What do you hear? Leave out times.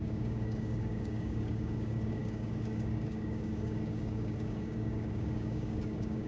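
John Deere combine running steadily as it harvests corn, its engine and threshing machinery a loud, constant drone heard from inside the cab.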